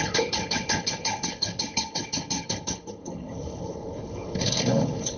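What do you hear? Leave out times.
Cookware and utensil clatter: a few knocks.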